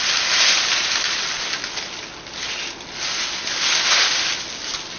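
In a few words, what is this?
plastic bag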